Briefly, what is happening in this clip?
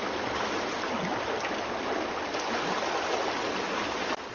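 Shallow river running over stones.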